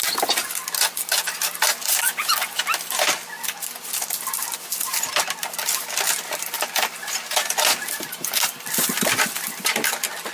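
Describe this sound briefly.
Packing tape and plastic film crackling and rustling as they are peeled off a new inkjet printer, mixed with clicks and knocks of its plastic trays and feeder being handled.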